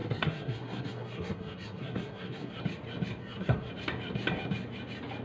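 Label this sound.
hacksaw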